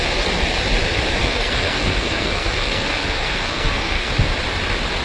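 Muddy storm runoff rushing down an unpaved dirt road, a steady wash of flowing water with some low rumbling underneath.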